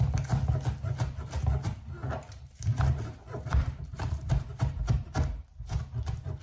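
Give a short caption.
Kitchen knife chopping spring onions on a plastic cutting board.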